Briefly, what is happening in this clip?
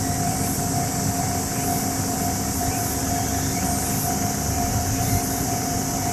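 Insects chirping steadily in a high shrill, with fine regular pulsing, over the faint low rumble of an electric train on the Ohmi Railway.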